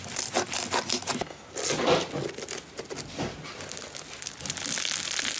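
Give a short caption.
Hands pressing, squishing and kneading slime, giving a dense run of irregular crackling and popping clicks.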